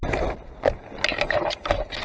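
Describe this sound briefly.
Airsoft guns firing: a few sharp pops and a quick rapid string of shots against silence.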